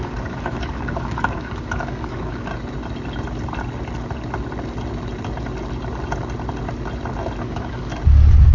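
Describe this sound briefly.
Bunn drip coffee maker brewing: a faint trickle and dripping of coffee into the glass carafe, with small ticks.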